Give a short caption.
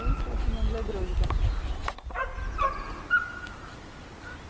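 A herding dog's faint yips and whines over low wind rumble on the microphone.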